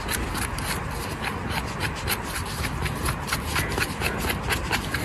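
Small knife scraping and trimming the stem of a fresh bolete mushroom: a faint, irregular run of short scratchy clicks.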